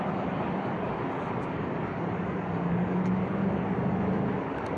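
Jet airliner engine noise: a steady roar, with a low hum that swells about two seconds in and fades near the end.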